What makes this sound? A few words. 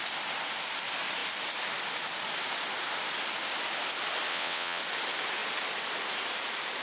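rain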